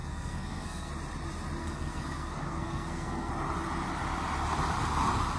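Engine of a small excavator running steadily, with a rushing noise swelling over the last two seconds.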